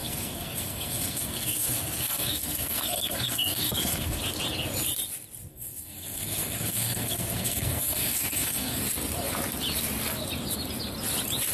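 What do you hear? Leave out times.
Rustling and scuffing in grass as dogs move about close by.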